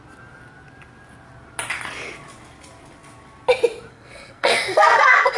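A quiet couple of seconds with two brief rustling knocks, then a young child's voice breaking into loud crying-out near the end.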